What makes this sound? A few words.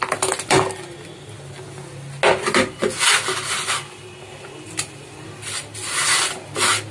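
spatula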